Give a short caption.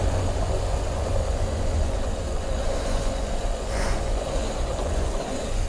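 Adventure motorcycle engine running under way along a loose gravel and dirt trail.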